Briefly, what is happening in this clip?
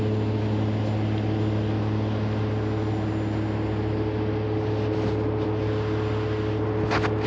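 Vehicle engine idling with a steady low hum and a few constant tones, heard from inside a stopped vehicle's cab.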